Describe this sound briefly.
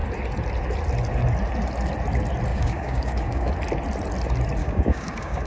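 Steady riverside noise of moving water.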